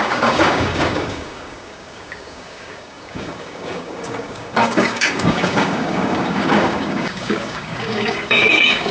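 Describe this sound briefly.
Washing up at a steel kitchen sink: a cup and dishes clinking and knocking against the basin, with tap water running.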